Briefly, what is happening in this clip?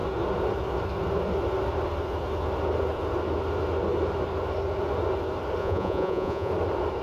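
Regional train's running noise heard from inside its rear driver's cab.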